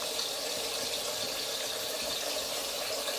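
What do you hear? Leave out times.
Bathroom tap running into a sink while water is splashed onto the face to rinse after a shave.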